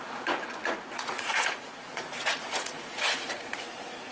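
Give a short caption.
Welder striking short, irregular tack-weld bursts on steel.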